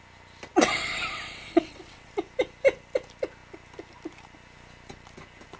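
Beagle licking the wire door of its crate: a sharp rattle of the door about half a second in, then a run of short licking taps on the wires, about three a second, fading out.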